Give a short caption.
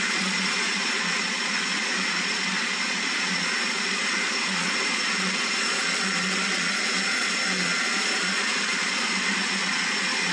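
Kogan stand mixer running at a steady speed, its motor giving a constant hum with a high whine over it, as it beats butter and sugar in its stainless steel bowl.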